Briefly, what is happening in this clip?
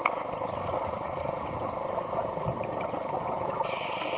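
Scuba diver breathing through a regulator underwater.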